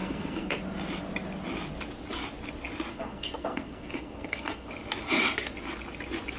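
A person chewing a mouthful of cereal with milk: soft, irregular crunching and small clicks, with the metal spoon working in the bowl. One louder crunch or clink comes about five and a half seconds in.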